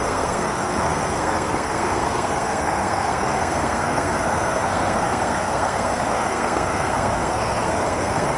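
Steady, even outdoor background hiss, with a few faint, short, high chirps scattered through it.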